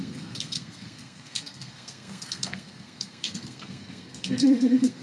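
Rainwater drops falling from a shaken tree's leaves, landing as scattered, irregular ticks. A short burst of voice comes near the end.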